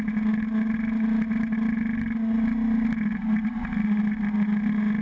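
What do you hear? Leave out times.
Suzuki sport motorcycle's engine running hard at steady revs, with wind rushing past the bike-mounted microphone.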